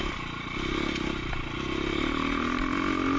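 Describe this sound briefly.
Off-road dirt bike engine revving up and down with the throttle, heard close from a bike-mounted camera, with the bike clattering over rough trail.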